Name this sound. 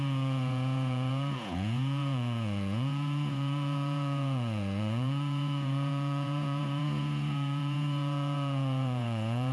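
chainsaw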